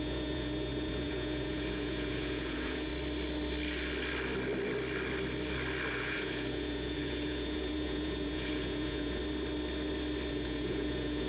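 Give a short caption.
Multirotor drone's electric motors and propellers running in flight, a steady whine of several tones, as picked up by its onboard camera.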